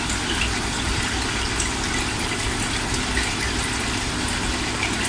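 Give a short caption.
Steady trickle of aquarium water over a constant low hum, with a few faint ticks.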